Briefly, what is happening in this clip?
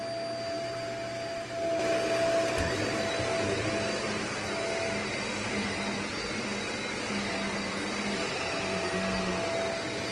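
Corded upright vacuum cleaner running on carpet.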